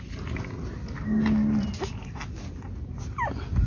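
Newborn puppy suckling from a feeding bottle, with small wet clicks. About a second in comes a short, steady, low-pitched animal call. Near the end there is a brief rising squeak.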